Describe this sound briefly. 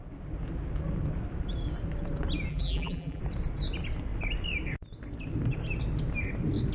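Wild songbirds singing in woodland.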